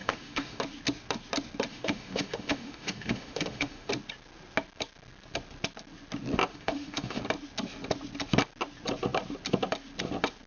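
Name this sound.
hand tool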